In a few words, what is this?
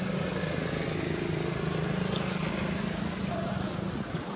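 engine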